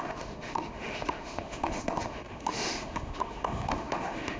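Small rubber handball being slapped by hand and smacking off the wall and court in a rally: about ten sharp pops with a short ring, unevenly spaced.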